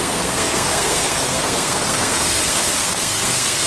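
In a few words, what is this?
wok frying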